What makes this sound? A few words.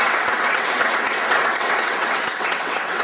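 audience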